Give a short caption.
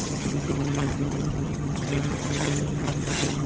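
Steady wind buffeting the microphone over the wash of choppy river water around the boat, with a faint low hum that comes and goes.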